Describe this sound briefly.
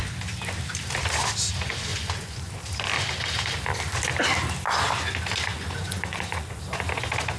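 Indoor arena ambience: a steady low hum, with a soft murmur of spectators and scattered small clicks and knocks.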